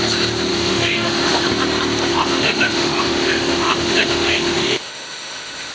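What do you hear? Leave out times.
A 30-horsepower motorboat engine running at speed, a steady drone under the rush of wind and water.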